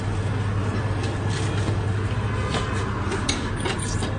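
Metal tongs and a long fork clicking and scraping against the rack and walls of a rotisserie chicken oven as a roast chicken is lifted out, a few short clicks near the end, over a steady low hum.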